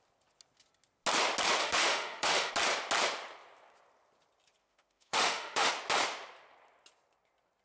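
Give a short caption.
Pistol shots fired in quick strings of two to seven.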